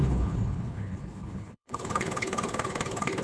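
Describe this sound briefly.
Daihatsu Taft Hiline 4x4's diesel engine idling. It is first heard from inside the cabin as a steady hum. After a sudden cut it is heard close up in the open engine bay, louder, with a regular diesel clatter.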